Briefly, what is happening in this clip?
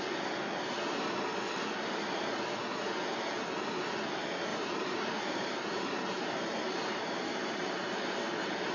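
Hand-held propane torch burning with a steady hiss, its flame heating a steel knife blade toward non-magnetic before an oil quench.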